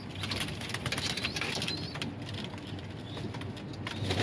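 Domestic pigeons fighting in a wooden nest box: scuffling with repeated pecks and wing slaps, with pigeon cooing. It grows louder near the end.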